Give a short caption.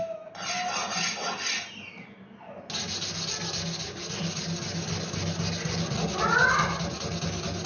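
Hand-held abrasive rubbed rapidly back and forth along a steel katana blade: a continuous scraping rasp of quick strokes.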